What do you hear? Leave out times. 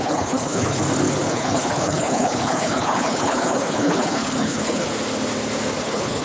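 Rotex wood chipper running steadily with a constant motor hum.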